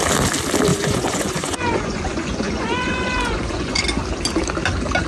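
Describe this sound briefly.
Several short rising-and-falling animal cries among scattered clicks and knocks.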